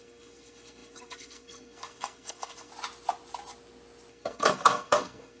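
Small plastic-bristled scrub brush scraping over hard plastic pet-fountain parts at a steel sink: a run of short scratchy strokes, then a few louder knocks and scrapes near the end.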